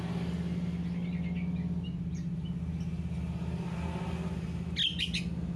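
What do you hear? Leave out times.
Caged Asian pied starling and sooty-headed bulbul calling back and forth.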